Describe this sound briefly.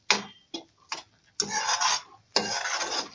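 Metal ladle scraping and stirring thick wheat-flour halwa around a metal kadai.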